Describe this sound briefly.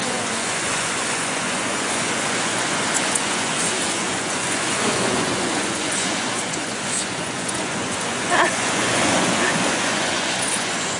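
Sea surf washing over shore rocks: a steady rush of breaking waves.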